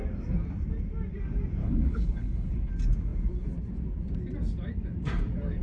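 Low, steady rumble of a passenger train carriage rolling slowly along the tracks, heard from inside the carriage, with a single sharp knock about four and a half seconds in. Faint passenger voices are in the background.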